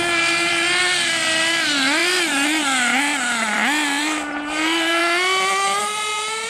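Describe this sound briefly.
HPI Trophy 3.5 nitro R/C buggy's small two-stroke glow engine running at high revs, with its whine climbing on the straights and falling off into the corners, over and over. Now and then it drops away suddenly as the throttle is lifted.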